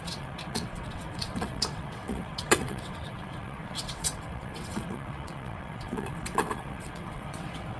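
Fresh usui peas being shelled by hand: scattered soft snaps of pods splitting and light clicks of peas dropping into a stainless steel mesh strainer, over a faint steady background.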